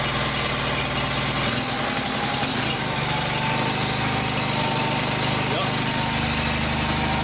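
1989 Wheel Horse 520-H garden tractor engine idling steadily. A brief pulsing, uneven patch comes at about one and a half seconds in, and the engine note settles at a slightly different pitch after it.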